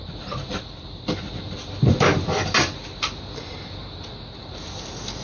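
A few short knocks, then a louder cluster of clatters about halfway through, as a metal offset spatula is picked up and handled over a plastic tray.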